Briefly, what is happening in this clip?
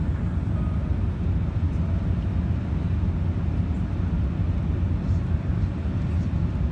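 Steady low rumble of airflow and engines inside the cabin of an Airbus A380-800 on approach with its flaps extended.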